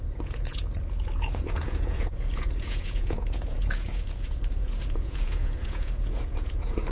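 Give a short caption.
Close-miked chewing and biting of a fast-food burger and fries, full of small mouth clicks and smacks over a steady low hum.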